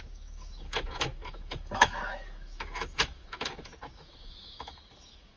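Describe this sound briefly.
Screwdriver driving screws and plastic dashboard trim clicking and knocking as a touchscreen radio is fitted into a van's dash.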